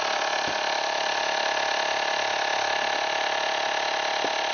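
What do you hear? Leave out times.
Slime 12-volt portable tire inflator's compressor running steadily, a whine over a hiss, pumping air through a Schrader valve into the air suspension of a 2003 Mercury Grand Marquis in place of its failed level-ride compressor.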